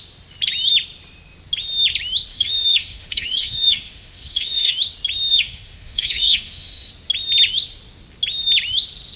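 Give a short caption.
A flowerpecker.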